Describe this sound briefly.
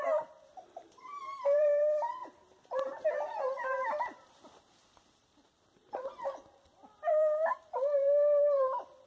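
Hunting dog baying on a paca's trail.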